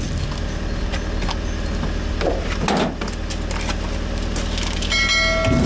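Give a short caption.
Old uPVC window frames and glass being thrown into a metal skip: a series of clattering, crashing impacts.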